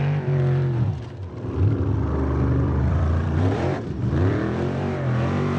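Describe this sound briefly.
Formula Offroad tube buggies' engines revving hard on a steep dirt hill climb. The pitch swings up and down with repeated throttle blips, and the sound drops away briefly a few times as the throttle is lifted.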